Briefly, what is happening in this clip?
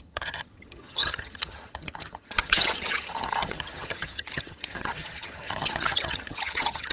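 Irregular small splashes, rustles and knocks from a freshly netted cutthroat trout being handled and unhooked at the water.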